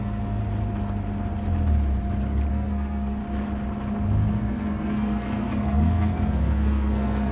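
A motorboat engine on the water, a steady drone, with wind rumbling on the microphone.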